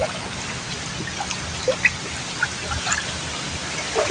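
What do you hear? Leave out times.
Water splashing and sloshing in a shallow stream as a person wades and scoops with a hand net, in irregular bursts with quieter gaps between.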